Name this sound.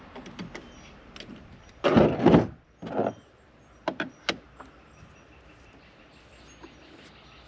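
cordless drill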